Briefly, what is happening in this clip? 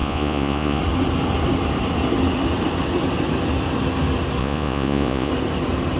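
Mitsubishi L200 Triton pickup's engine working under load while driving off-road.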